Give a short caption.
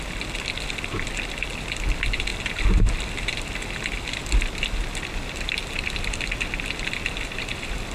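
Underwater sound picked up by an action camera in its waterproof housing: a steady crackle of faint clicks.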